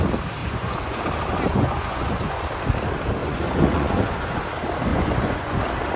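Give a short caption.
City traffic ambience: a steady wash of cars passing on the road beside the embankment, with some low wind rumble on the microphone.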